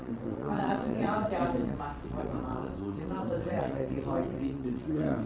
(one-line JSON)
{"title": "Oberbarmen, Wuppertal, Deutschland - adler-klause", "date": "2011-02-17 18:30:00", "description": "adler-klause, berliner str. 149, 42277 wuppertal", "latitude": "51.28", "longitude": "7.22", "altitude": "163", "timezone": "Europe/Berlin"}